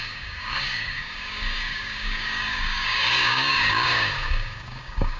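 KTM 250 EXC two-stroke enduro motorcycle revving up and down as it rides close past, loudest about three seconds in, then pulling away. A short knock near the end.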